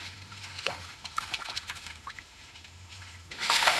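Water sloshing and splashing as goby and tilapia are rubbed clean by hand in a metal basin, then a loud gush about three and a half seconds in as the muddy water is tipped out over the rim.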